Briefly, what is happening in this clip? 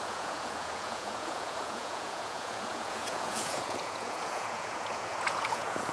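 Shallow stream flowing and rippling steadily over a gravel bed.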